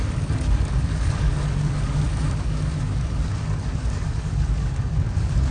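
Steady road and rain noise inside a car's cabin at speed on a wet highway: tyres on the wet road, engine rumble and rain on the windscreen.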